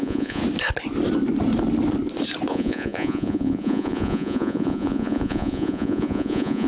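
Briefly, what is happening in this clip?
A squishy puffer ball with rubbery strands rubbed and squeezed by hand close to the microphone, a dense continuous rustling friction sound with rapid scratchy strokes.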